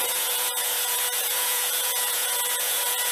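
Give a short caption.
A machine tool running: a steady rasping, grinding hiss with a faint steady whine under it.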